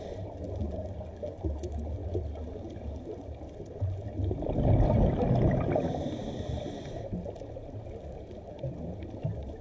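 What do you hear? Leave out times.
A scuba diver breathing through a regulator underwater.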